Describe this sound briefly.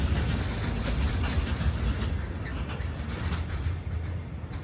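A class 232 diesel locomotive passes, hauling a long freight train of loaded timber wagons. The steady rumble and clatter of the wagon wheels on the rails carries through, with a few sharp clicks.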